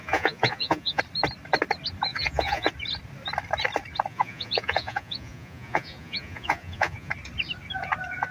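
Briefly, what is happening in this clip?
Day-old chicks peeping in short high cheeps while they and the mother hen peck grain off a cardboard sheet, their beaks tapping sharply on the cardboard.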